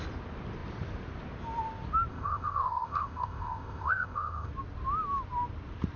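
A person whistling a short wandering tune, with notes sliding up and down, over a steady low rumble.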